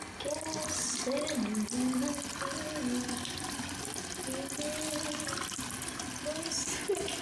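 Bathroom sink tap running into the basin while a natural sea sponge is squeezed and rinsed under the stream, with small wet splashes.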